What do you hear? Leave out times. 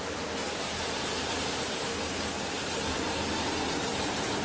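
Corn harvester running at work in a maize field: a steady engine hum with a dense clatter and rush of machinery chopping and handling the stalks.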